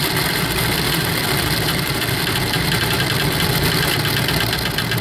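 Mousetrap car's rear axle and CD wheels spinning freely in the air, driven by the string unwinding as the trap's spring pulls the lengthened lever: a steady whirring rattle with fast regular ticking.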